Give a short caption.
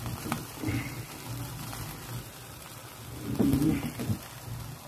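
Sauce-basted chicken fillets sizzling on an electric grill: a steady hiss with scattered crackling pops.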